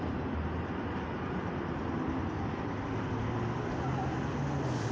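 Steady city street traffic noise, with the low hum of car engines and tyres on a busy road.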